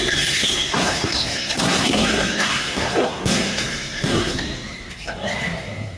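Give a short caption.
Badminton doubles rally: sharp racket strikes on the shuttlecock with shoes squeaking and feet landing on the court, echoing in a large hall.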